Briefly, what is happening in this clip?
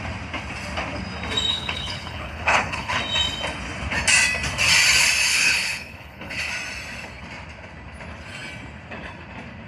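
Freight train of covered hopper cars rolling slowly past: a steady rumble with scattered clanks from the wheels and couplers, and thin wheel squeals.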